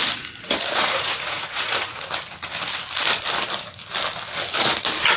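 Clear plastic bag around a diamond painting kit crinkling on and off as it is handled and opened.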